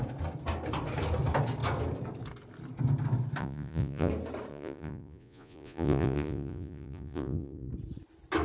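Concrete blocks and mortar being worked by hand: knocks and scrapes as the blocks are set, with low rumbling in several stretches of a second or two.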